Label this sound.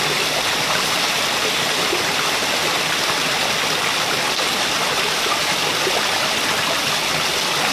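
stream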